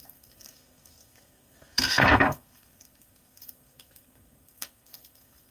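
Shrink-wrap on a CD case being picked at by fingers without coming off: faint scattered clicks and rustles, with one short loud crinkle of the plastic about two seconds in.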